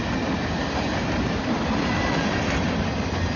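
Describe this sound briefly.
Freight train cars rolling past close by: a loud, steady rumble and rattle of wheels on the rails, with high metallic wheel squeals at times.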